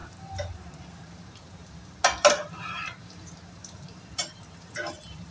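Metal spatula knocking and scraping against a nonstick frying pan as lentil-paste patties are placed and nudged in shallow oil: a few separate clinks, the loudest pair about two and a half seconds in.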